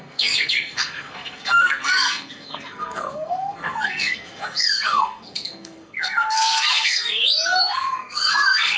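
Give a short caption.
African grey parrots calling: a dense run of squawks and whistles that glide up and down, overlapping as if from several birds.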